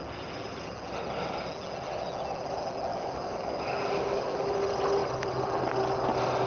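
Heavy breathing from the angler, suffering from hay fever, with two breaths about four seconds apart over steady outdoor noise. A low engine hum from distant traffic joins about three and a half seconds in.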